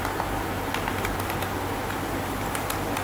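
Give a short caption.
Many quick, irregular clicks of TV remote buttons being pressed to move across and select keys on an on-screen keyboard, over a low steady hum.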